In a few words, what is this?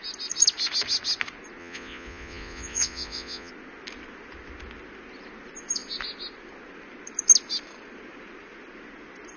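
songbird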